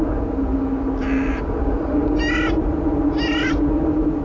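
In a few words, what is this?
crow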